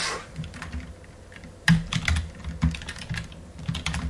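Typing on a computer keyboard: a quick, uneven run of keystrokes starting about two seconds in.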